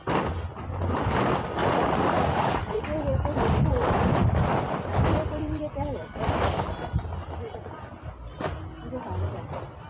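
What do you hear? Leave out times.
A large sack rustling as it is picked up and handled, with quiet voices talking in the background.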